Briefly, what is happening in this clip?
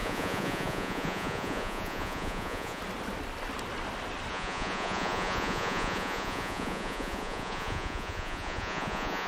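Sea surf washing steadily onto a stony beach, with wind.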